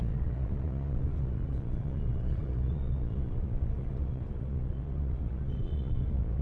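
Steady low rumble of outdoor city ambience, with a few faint short high chirps near the start and again about five and a half seconds in.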